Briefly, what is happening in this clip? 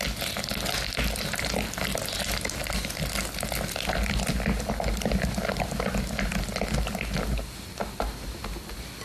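Wire balloon whisk beating thick cheesecake batter in a glass bowl by hand: quick wet squelching with rapid clicks of the wires against the glass.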